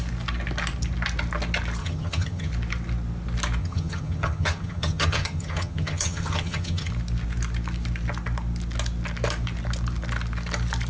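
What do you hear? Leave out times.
Hands working a wet cocoa butter bar soap into a lather.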